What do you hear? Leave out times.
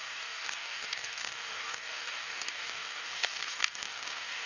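Irregular metallic clicks and clinks of hand tools and bolts as an oil pan is bolted up to the engine, over a steady background hiss and faint hum.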